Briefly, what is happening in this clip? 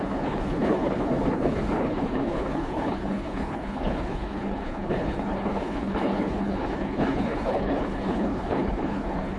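Running sound of a Meitetsu 3500 series GTO-VVVF electric multiple unit travelling at a steady pace: wheel and rail noise with occasional clicks over rail joints under a few steady hums.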